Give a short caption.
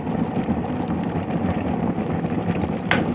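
Kettle of water at a full boil, bubbling steadily.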